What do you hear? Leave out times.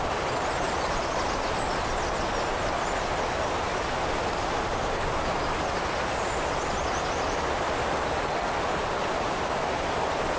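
Steady rush of flowing river water.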